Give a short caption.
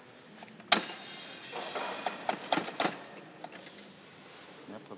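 Irregular metallic clinks and knocks of hand tools worked against a small metal contraption, a few of them ringing briefly.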